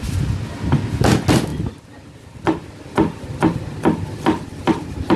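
Chef's knife chopping garlic cloves on a cutting board: two heavier knocks about a second in, then a steady run of about eight chops, roughly two a second.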